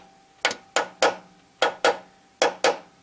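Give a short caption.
Hammer tapping lightly on the nuts threaded back onto a stuck connecting-rod cap of a VAZ 2111 engine, to jar the tight cap loose from the crankshaft. About a dozen sharp metallic knocks in quick twos and threes, each with a short ring.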